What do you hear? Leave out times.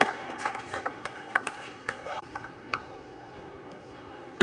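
Table tennis rallies: quick, sharp clicks of the celluloid ball off the rubber bats and the table, in two runs with a short lull between.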